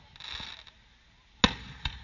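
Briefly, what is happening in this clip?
Aerial firework shells bursting.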